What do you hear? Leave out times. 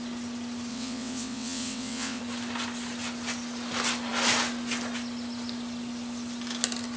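Cloth pad wiping shellac over the painted bed of a vintage Singer sewing machine: a few soft swishing rubs.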